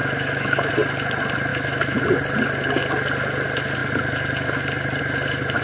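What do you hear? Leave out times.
Underwater ambience picked up by the camera on a reef dive: a steady low hum with scattered small crackles and gurgles of water.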